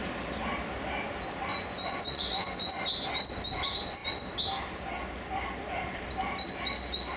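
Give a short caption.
A small songbird singing short phrases of quickly repeated high notes, three phrases in all, over a low steady rumble in the background.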